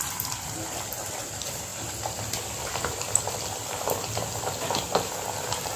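Hot oil sizzling and bubbling in a kadai as potato-semolina fingers deep-fry, with many small scattered crackles.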